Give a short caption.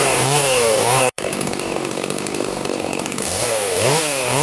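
Farmertec Holzfforma G660 two-stroke chainsaw with a 36-inch bar cutting through a big log of dry hardwood, running steadily under load.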